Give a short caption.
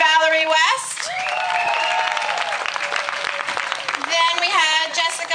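Audience applauding, with high-pitched cheering voices.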